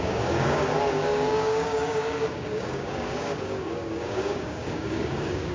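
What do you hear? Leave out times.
Several demolition-derby V8 engines revving hard, their pitch rising and falling over and over as the cars shove and ram each other, with now and then a sharper crash of metal.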